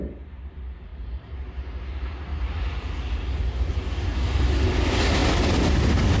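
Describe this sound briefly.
Shinkansen bullet train passing at high speed on the elevated line.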